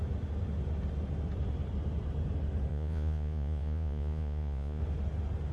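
Diesel semi-truck driving at highway speed, heard from inside the cab: a steady low rumble of engine and road noise.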